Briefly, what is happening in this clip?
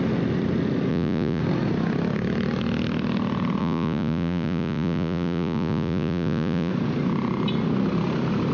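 Yamaha Aerox 155 scooter's single-cylinder engine running steadily at low speed in traffic, mixed with road noise and the engines of surrounding motorcycles.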